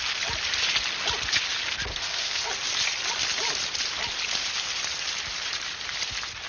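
Steady rain falling: an even hiss with many small drop ticks through it.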